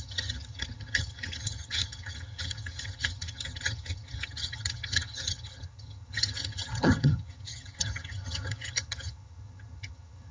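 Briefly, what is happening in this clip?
Small screwdriver working the tiny chassis screws of a diecast model car, with light clicks and scraping of metal on metal as the screw is turned.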